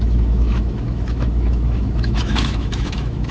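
A bite into a soft biscuit sandwich followed by close-up chewing, with a few soft crunches. A steady low hum runs underneath.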